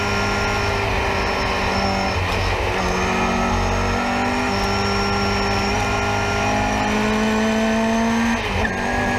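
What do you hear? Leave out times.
Nissan Sentra race car's four-cylinder engine, heard from inside the cockpit, running hard under load with its pitch climbing slowly.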